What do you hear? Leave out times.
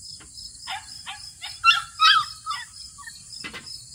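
St. Bernard puppy whining in several bouts of short, high, falling cries with pauses between them, a puppy's bid for sympathy. A steady high insect trill runs underneath.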